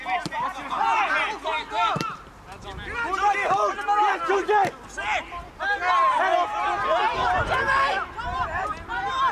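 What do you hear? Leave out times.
Several men's voices shouting and cheering over one another at a goal being scored.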